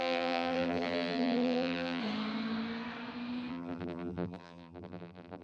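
A rallycross car's engine passes close at high revs, its pitch stepping down twice at gear changes about a half and two seconds in. It fades as the car drives away down the straight.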